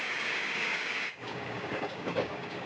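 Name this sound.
train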